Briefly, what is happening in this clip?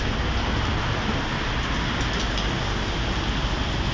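Steady rain falling.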